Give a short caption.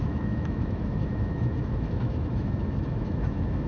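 Airbus A319 cabin noise on approach: a steady roar of airflow and engines.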